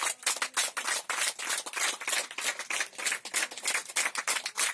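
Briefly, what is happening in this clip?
A small group of people clapping their hands, dense and steady.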